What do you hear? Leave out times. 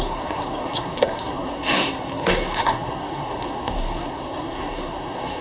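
A few scattered light clicks and clinks of forks against ceramic bowls and plates while eating.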